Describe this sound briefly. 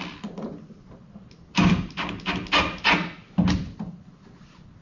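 Cordless drill run in three short bursts, with a steady high whine, as a small pilot hole is drilled into stubborn sheet metal for a gooseneck plug screw. Sharp knocks and clunks of handling come in between.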